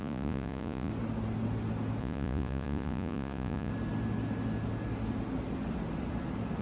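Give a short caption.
Steady running noise inside a Kintetsu 30000 series Vista Car limited express train: a constant low hum and rumble under a hiss.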